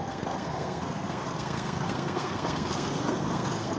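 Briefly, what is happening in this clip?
A vehicle's engine running steadily as it moves through a flooded street, mixed with the wash of water.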